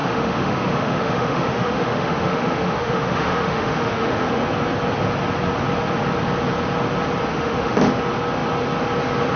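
Steady machine hum with several constant tones. About seven and a half seconds in there is one sharp snap, like small cutters snipping through a wire.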